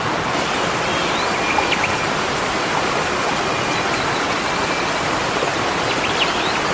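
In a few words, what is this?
stream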